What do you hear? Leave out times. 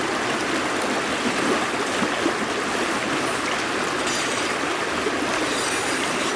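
Steady rush of running water, like a stream.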